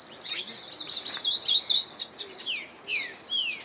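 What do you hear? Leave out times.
An ultramarine grosbeak (reinamora) singing from its cage: bursts of fast high trills mixed with quick downward-slurred whistles, phrase after phrase with short pauses between.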